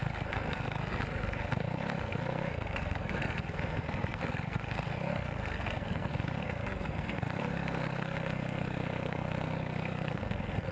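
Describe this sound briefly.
Dirt-track race car engine running at racing speed, heard close up from the cockpit, its revs rising and falling continuously.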